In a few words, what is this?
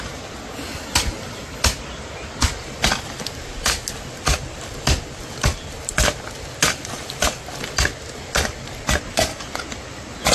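hoe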